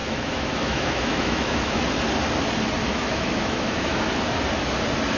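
A steady, even hiss of background noise with no distinct knocks or clicks.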